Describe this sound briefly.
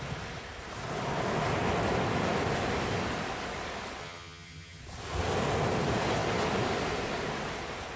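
Small sea waves breaking and washing up a sandy beach.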